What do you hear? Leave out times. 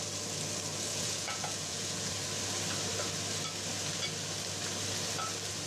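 Raw minced meat sizzling as it is tipped into a hot frying pan of fried onions, a steady hiss that swells as the meat goes in. Scattered light taps and scrapes come from the wooden spatula pushing the meat out of the bowl.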